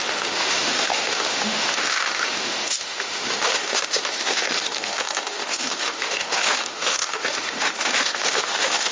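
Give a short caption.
Cardboard box and plastic packaging being handled close up: continuous rustling and crinkling with many small scrapes and clicks as a plastic toy blaster is pulled out of the box.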